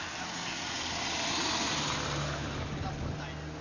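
Small van driving past close by: engine and tyre noise swells to a peak about two seconds in, then fades, over a low steady engine drone.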